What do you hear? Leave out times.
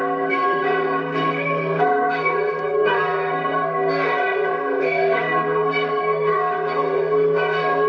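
Several church bells ringing together in a continuous peal from the tower, the strokes following one another without a break and each leaving the others still ringing.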